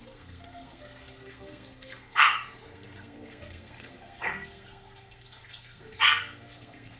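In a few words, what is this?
dog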